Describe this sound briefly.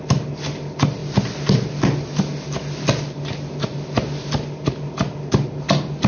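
A pestle pounding pomegranate arils in a plastic basin, crushing them to release the juice for pomegranate paste.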